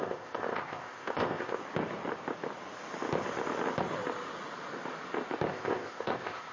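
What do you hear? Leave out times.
Fireworks going off: aerial shells burst in a quick, irregular run of sharp bangs.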